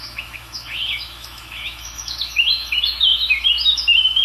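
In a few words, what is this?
songbird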